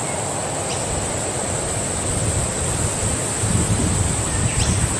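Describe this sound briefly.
Outdoor ambience in a date palm grove: a steady high-pitched whine under a constant hiss, with short bird chirps now and then.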